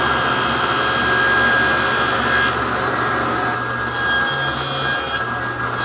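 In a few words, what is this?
table saw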